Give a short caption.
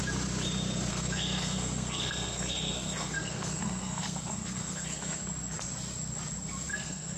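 Outdoor ambience.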